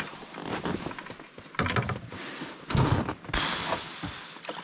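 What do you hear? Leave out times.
Wooden oars working a small inflatable fishing raft: a handful of irregular knocks of the oars in their oarlocks and splashes of the blades in the water.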